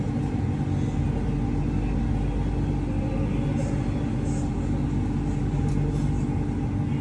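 Driverless elevated light-rail train running along its track, heard from inside the car: a steady rumble with a low motor hum, and faint light ticks from the running gear now and then.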